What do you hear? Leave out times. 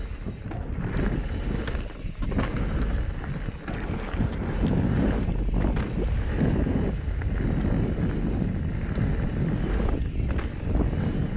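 Wind rushing over an action camera's microphone on a moving mountain bike, mixed with the rumble of tyres and the rattle of the bike on a dirt and rock trail.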